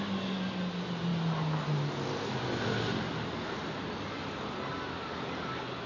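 Road traffic: a vehicle passes close by, its engine note falling in pitch as it goes past and loudest about one and a half seconds in, over a steady haze of traffic noise.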